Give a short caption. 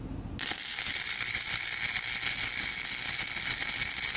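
Wire-feed welder arc crackling on steel angle iron.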